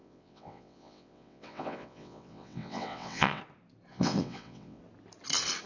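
Scattered knocks and clinks of a cup being handled on a table, with one sharp knock about three seconds in and a short hissy noise near the end.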